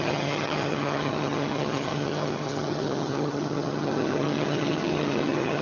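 Model railroad freight train rolling along the track: a steady rumble of wheels on rail.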